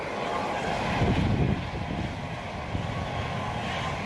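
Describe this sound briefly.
Avanti West Coast Class 390 Pendolino electric train passing beneath.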